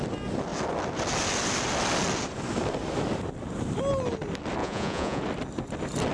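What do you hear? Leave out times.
Wind buffeting the camera microphone on a moving bicycle.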